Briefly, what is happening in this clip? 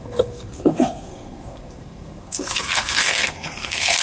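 A few faint clicks as the mower's fuel cap is unscrewed.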